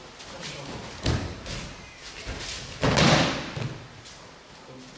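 Bare feet thudding on training mats, then about three seconds in a loud slap and thud as a thrown person hits the mats in an aikido breakfall.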